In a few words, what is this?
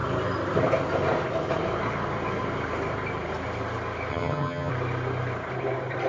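forklift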